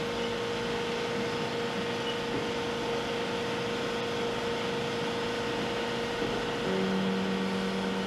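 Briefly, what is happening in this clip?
CNC vertical milling machine cutting metal knife-handle frames under flood coolant: a steady rush of coolant spray and cutting noise over a steady spindle tone.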